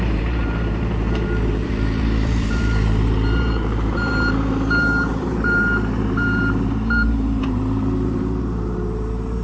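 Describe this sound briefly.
John Deere 35G compact excavator's diesel engine running steadily as it digs and moves.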